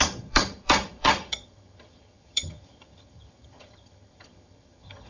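Small hammer striking the steel lock washer at a motorcycle's front sprocket nut, bending the lock tab over against the nut. Four sharp metal strikes in quick succession, then a lighter tap or two about a second later.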